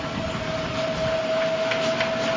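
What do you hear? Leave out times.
Series-wound DC motor running the chipper shredder's rotor with no load, powered from a car battery charger: a steady whine over a light mechanical rattle. It is drawing over 10 amps, too little power to chip or shred.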